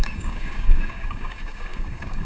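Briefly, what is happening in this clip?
Knocks, clicks and plastic rustling as gear and a plastic bag are handled in the open front storage compartment of a Yamaha jet ski, over an uneven low rumble.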